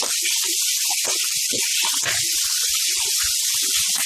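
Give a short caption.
Sliced meat and onions sizzling in a frying pan as a steady hiss. Scattered clicks and scrapes come from a spatula stirring them against the pan.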